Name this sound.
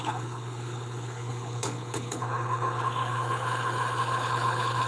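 lathe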